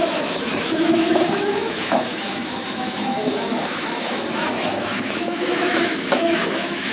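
A marker-covered whiteboard being wiped clean: a dry rubbing swish in quick repeated back-and-forth strokes.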